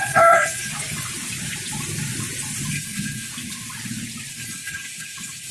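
Steady low sound of water running in a hydroponic greenhouse system. Two short high tones come about half a second and half a second in, the second a little lower and longer.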